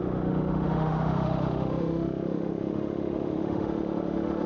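A motorcycle engine passing and pulling away up the hill, over the steady hum of the electric fat bike's motor and tyres on asphalt; the noise swells about one and a half seconds in, then settles into a steady drone.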